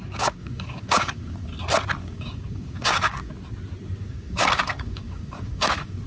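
A wooden match scraped again and again along the striker strip on the side of a matchbox: about eight short, sharp scrapes at irregular intervals, roughly one a second.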